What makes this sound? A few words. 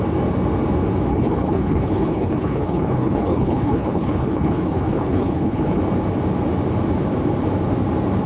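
airliner cabin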